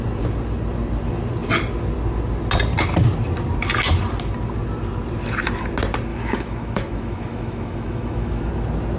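Kitchen handling sounds: a scattering of sharp clicks and knocks between about one and a half and six and a half seconds in, with a brief rustle midway, over a low steady hum.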